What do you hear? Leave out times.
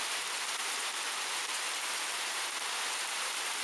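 Heavy rain pouring onto asphalt pavement, a dense, steady hiss of drops striking the road.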